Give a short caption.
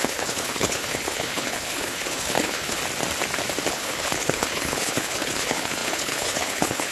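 Steady heavy rain falling on a concrete lane and dense foliage: an even hiss, dotted with many sharp hits of single drops.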